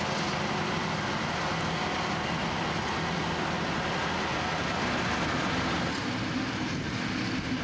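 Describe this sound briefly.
Claas Jaguar 970 self-propelled forage harvester at work chopping maize and blowing it into a trailer, with the tractor running alongside: a loud, steady machine drone with a constant low hum.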